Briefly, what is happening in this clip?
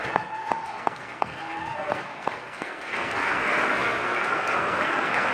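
A room full of people applauding. It starts as scattered sharp claps, some close by, with a few short calls.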